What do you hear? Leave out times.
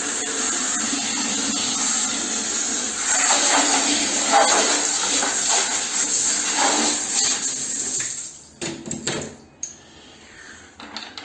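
Water from a handheld shower head spraying into a vacuum cleaner's plastic water-filter tank, a steady hissing splash.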